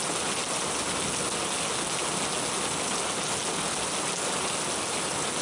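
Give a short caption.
Steady rain pattering on a car's roof and windshield, heard from inside the cabin.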